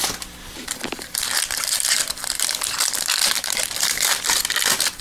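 A football card pack's wrapper crinkling and being torn open by hand: dense, rapid crackling that starts about a second in and stops just before the end.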